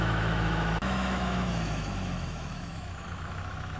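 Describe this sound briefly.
Kubota M6040SU tractor's four-cylinder diesel engine running steadily under load in deep paddy mud.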